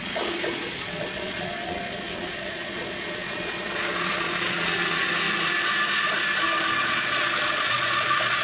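Woodworking bandsaw fitted with a carbide-tipped blade, resawing a thick board lengthwise: a steady, loud cutting noise.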